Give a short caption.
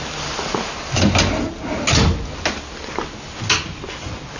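Wooden desk drawers and a hinged cabinet door being opened and shut by hand: a series of short wooden knocks and clicks.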